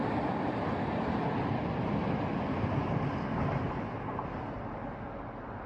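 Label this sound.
freight train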